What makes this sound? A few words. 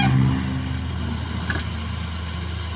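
diesel engine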